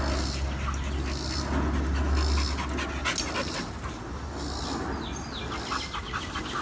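Five-month-old wolfdog pup panting with quick, even breaths, about four a second, clearest in the second half. A low rumble underneath stops about two and a half seconds in.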